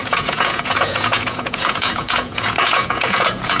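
Irregular sharp clicks and plastic rattles as a clamp is released from a lawnmower's tensioned recoil starter and the housing is handled, over a faint steady low hum.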